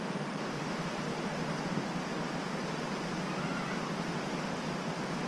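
Steady rush of water tumbling over the Krka River's travertine cascades.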